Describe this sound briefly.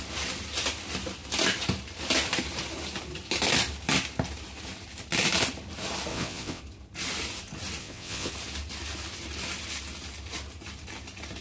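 Thin clear plastic bag crinkling and crackling as hands handle it and pull it open around a plastic blister tray, with many sharp crackles throughout.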